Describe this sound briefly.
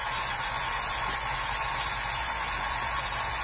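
Irrigation booster pump's electric motor running: a steady high-pitched whine over a faint low hum.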